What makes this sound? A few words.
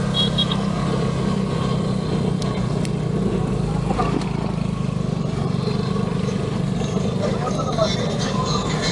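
motorcycle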